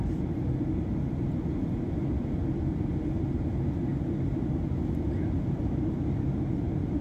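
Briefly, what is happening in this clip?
Steady jet airliner cabin noise heard from a window seat over the wing: a constant deep rumble of engines and airflow, with a faint steady whine on top.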